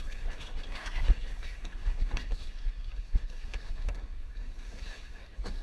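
Sailing dinghy under way: a steady rumble of wind on the microphone, with scattered clicks, knocks and short squeaks from the rigging and blocks.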